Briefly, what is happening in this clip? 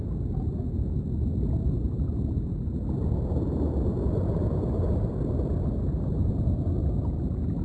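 Deep underwater ambience: a steady low rumble of water with soft bubbling and gurgling that swells now and then. A faint thin steady whine sits high above it.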